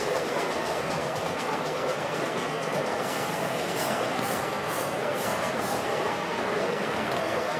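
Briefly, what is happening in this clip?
Miniature steam locomotive approaching and passing at the head of a passenger train.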